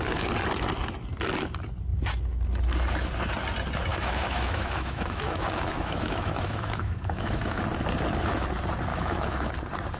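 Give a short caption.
Bag of mesquite wood chips crinkling and rustling as it is handled, with a few sharp clicks.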